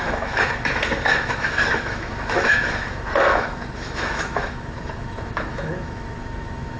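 Cardboard and paper packaging being handled and pulled apart: rustling with a run of small clicks and taps, a sharp snap about three seconds in, then it goes quieter.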